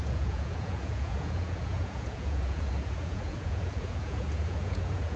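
Wind buffeting the microphone as a steady low rumble, over an even hiss of fast-moving tailwater.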